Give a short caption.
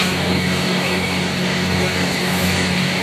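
Steady low machine hum from a running appliance.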